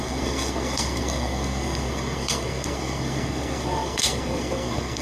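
Bubble wrap bubbles popped one at a time between a child's fingers: three sharp pops about a second and a half apart, over a steady background hiss.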